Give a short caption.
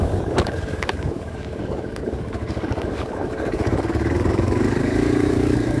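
Yamaha dirt bike engine running under the rider.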